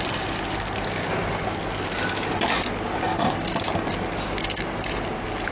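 A few sharp knocks and clicks, the loudest two a little under a second apart near the middle, then lighter ticks: the steel axle rod of a wooden trolley being handled and shifted in its metal mounting plate.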